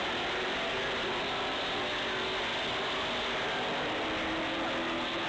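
NASCAR Sprint Cup stock cars' V8 engines running loud as the cars pass on the track below, a dense, steady wall of engine noise.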